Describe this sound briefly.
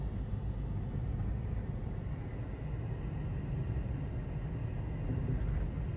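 Steady low road and tyre rumble heard inside the cabin of a 2014 Jeep Compass driving over a bumpy street, testing its newly replaced struts.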